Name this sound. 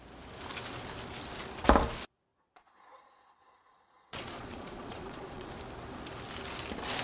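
plastic bag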